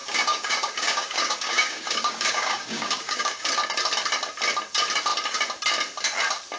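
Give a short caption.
Metal spoon scraping and clattering rapidly and continuously against an aluminium frying pan while stir-frying paneer cubes with onion and green chilli.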